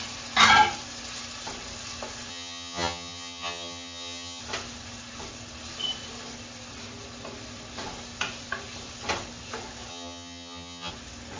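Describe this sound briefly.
Beef and freshly added chopped tomato sizzling in a nonstick pot while a wooden spoon stirs them, knocking and scraping against the pot, as the tomato is fried down with the meat.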